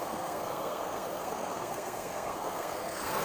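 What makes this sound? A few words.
gas torch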